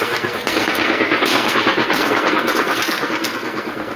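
Rapid rattle of sharp cracks with stronger ones every half second or so, fluttering on as fast repeating echoes between the curved steel walls of a water tower tank.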